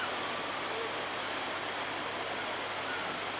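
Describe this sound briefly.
A person jumping into a swimming pool.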